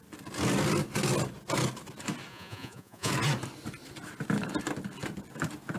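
Packing tape being cut and torn from a heavily taped cardboard box, with cardboard scraping, in several rasping bursts.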